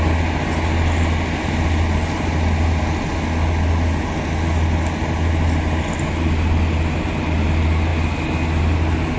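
A railway utility track vehicle (UTV)'s diesel engine running steadily: a continuous low drone with a slow, uneven throb.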